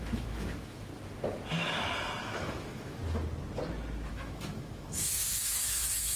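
A quiet stretch with faint murmurs and a few soft knocks, then about five seconds in a loud, steady, high hiss starts abruptly and holds.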